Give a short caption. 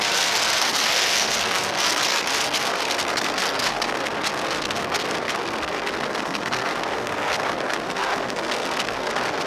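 Steady wind rush and road noise on the camera microphone of a motorcycle riding at road speed, with no clear engine note standing out.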